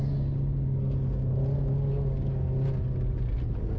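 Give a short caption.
Car engine heard from inside the cabin while driving on a dirt course.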